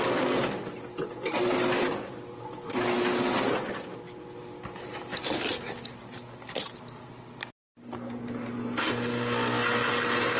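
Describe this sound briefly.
Marx tinplate toy steam locomotive and its freight cars running on the layout track, freshly repaired.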